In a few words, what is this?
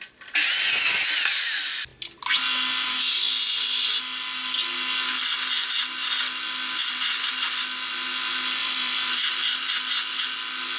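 chop saw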